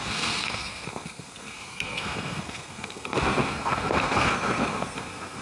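Wind buffeting the microphone, with rustling; it grows louder about halfway through.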